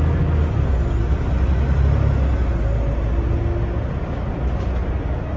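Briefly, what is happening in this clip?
Scania OmniDekka double-decker bus heard from on board while it is driven.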